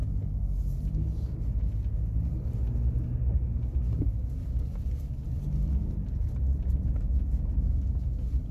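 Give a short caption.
Ford Wildtrak pickup truck on the move, heard from inside the cab as a continuous engine and road rumble.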